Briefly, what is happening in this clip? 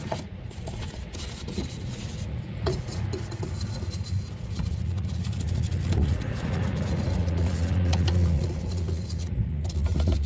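Steady rubbing and scrubbing noise with a few sharp clicks, from degreaser being worked over a car's engine bay.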